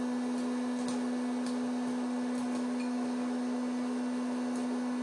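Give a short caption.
Silvercrest 1200 W hot-air popcorn maker running, its fan blowing hot air with a steady hum, while corn kernels inside pop here and there with short sharp cracks as the popping gets under way.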